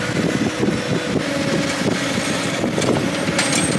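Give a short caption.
Tractor engine running steadily.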